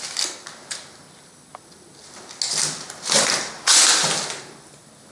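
Footsteps: a handful of short scuffing scrapes, the loudest about three and a half seconds in, with one sharp click near one and a half seconds in.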